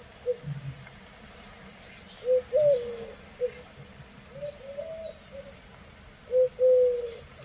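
Birds calling: a low three-note call, short–long–short, repeated about every two seconds, with faint high chirps from another bird between the phrases.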